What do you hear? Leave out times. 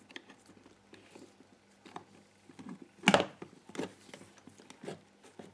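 Small plastic clicks and light crackling from hands handling a GHD hair straightener's plastic arm and housing while threading a wire through it.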